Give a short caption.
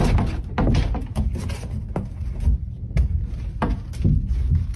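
Interior door being opened, with scattered knocks and rustling as kittens push through the gap.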